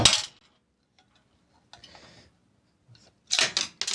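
Sharp metal clicks and clatter as a microwave oven's magnetron is pulled free of the chassis and handled: a burst at the start, then near quiet for about three seconds, then another burst of clicks near the end.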